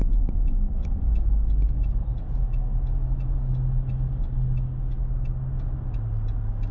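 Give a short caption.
Inside a moving Dodge car: steady engine and road rumble.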